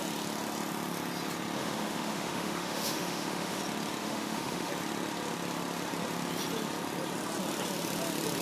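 A steady mechanical drone under an even hiss, engine-like, with no clear strokes or changes.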